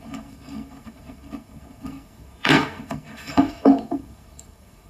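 Makeup items being handled and set down on a hard tabletop: faint small clicks and rattling, then three sharp knocks between about two and a half and four seconds in.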